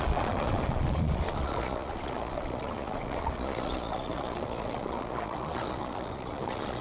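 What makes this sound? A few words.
dog splashing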